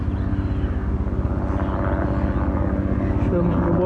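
A steady low rumble with a faint, even hum.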